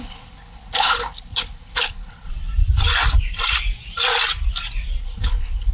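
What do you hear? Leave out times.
Hand-milking a cow into a plastic bucket.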